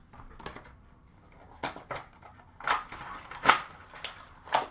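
Hard plastic trading-card cases and packs being handled and set down: a string of sharp plastic clicks and taps, the loudest about three and a half seconds in, with a little wrapper rustle between them.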